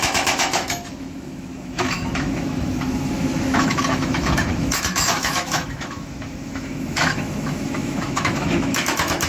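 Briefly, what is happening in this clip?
Hydraulic breaker on a JCB 3DX backhoe loader hammering concrete in several bursts of rapid, evenly spaced blows, with short pauses between them. The backhoe's diesel engine runs underneath throughout.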